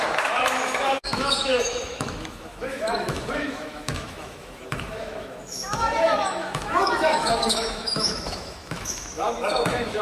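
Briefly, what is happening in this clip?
Live game sound of basketball in a large sports hall: a basketball bouncing on the hardwood court and players' feet, mixed with players' voices calling out, all echoing in the hall.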